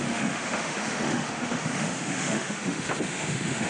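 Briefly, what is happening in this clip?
Choppy sea water sloshing and splashing around a capsizing fishing boat as it goes under, with steady wind noise on the microphone.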